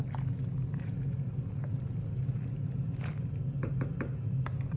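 Wooden spatula stirring penne in a nonstick pan of simmering water, giving several light taps and scrapes, most of them a little past the middle. Underneath is a loud, steady low rumble.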